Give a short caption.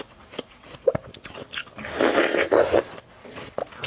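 Bites into juicy fresh watermelon.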